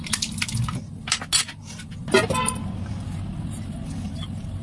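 Stainless-steel kitchen utensils clinking: a few sharp metallic clinks about one to two and a half seconds in, the last one ringing briefly, as a steel pan and strainer knock against each other and the counter. A faint steady hum runs underneath.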